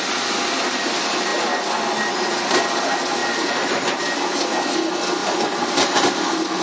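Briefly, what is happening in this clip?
Paper-trimming machinery running steadily, with frequent sharp clacks and knocks as stacks of paper are slid and handled on the cutter's air table.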